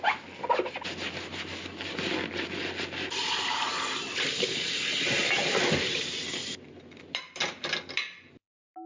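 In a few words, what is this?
dishwashing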